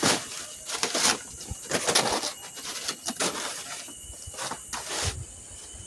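Large broad leaves rustling as they are handled and laid on the ground, in several short bursts, with a cloth spread over them near the end.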